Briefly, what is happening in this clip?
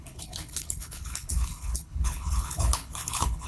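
Irregular crinkling and rustling from hands handling things on a table, with several sharp crackles, over a steady low hum.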